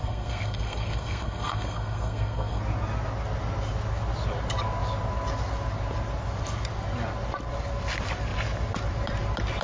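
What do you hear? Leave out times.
Carving hatchet chopping a green walnut spoon blank against a wooden chopping block: a couple of single strikes.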